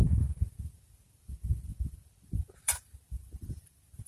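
Close-up thuds and scrapes of hands pulling grass and working loose soil around a seedling while weeding, loudest in the first half-second, with one sharp click about three seconds in.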